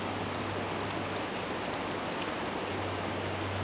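Light rain falling on a river surface: a steady, even hiss with a low, constant hum beneath it.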